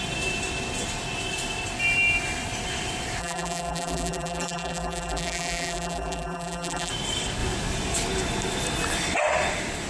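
A dog barks once, short and sharp, about nine seconds in, over steady background noise with a faint steady hum.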